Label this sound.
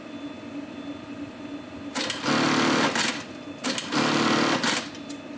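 sewing machine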